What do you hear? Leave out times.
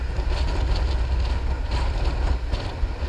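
Wind buffeting the microphone of a Piaggio MP3 500 three-wheeled scooter riding at town speed, with the scooter's engine and tyre noise underneath.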